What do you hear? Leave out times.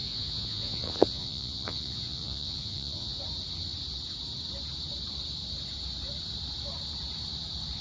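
Insects calling in a steady, continuous high-pitched chorus over a low background rumble.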